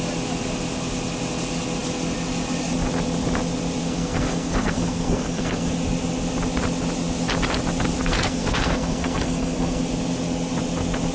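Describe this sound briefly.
Passenger motorboat's engine running steadily at cruising speed with a constant hum.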